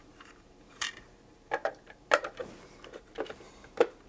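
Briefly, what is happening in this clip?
Scattered clicks, taps and knocks of a multimeter case being handled and worked on by hand on a workbench, with a few louder knocks.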